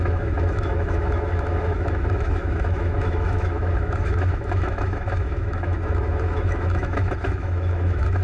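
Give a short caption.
Legends race car's Yamaha inline-four motorcycle engine running steadily at low speed as the car rolls through the pits, heard loud from inside the cockpit, with small swells as the throttle changes.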